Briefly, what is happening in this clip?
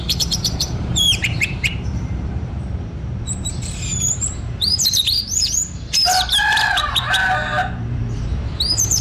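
Orange-headed thrush singing in full voice.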